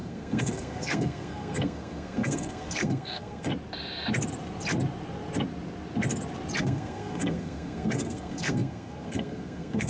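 A car's windshield wipers sweeping back and forth over a rain-wet windshield: a quick, even stroke about every two-thirds of a second, each turn with a short squeak.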